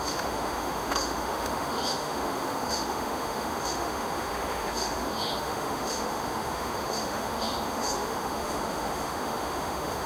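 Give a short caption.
Willow warbler calls.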